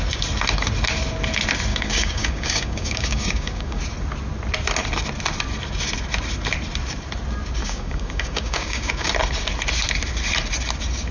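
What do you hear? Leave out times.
A paper french-fries bag being folded and creased by hand: continuous crinkling and rustling of the paper, with frequent small crackles and snaps as folds are pressed down.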